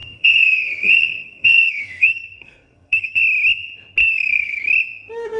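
A plastic sports whistle blown in about five high, warbling blasts, with a short pause about halfway. Near the end a lower, softer tone begins.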